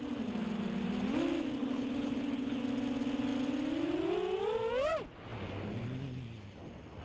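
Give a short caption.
A 6-inch FPV quadcopter's brushless motors (Eachine 2407 1850KV on 6S) and Ethix K2 props whining, the pitch rising and falling with throttle.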